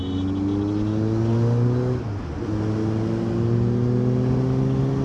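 Kawasaki Z900's inline-four engine pulling under acceleration, its pitch rising steadily, then dipping briefly at an upshift about two seconds in before rising again.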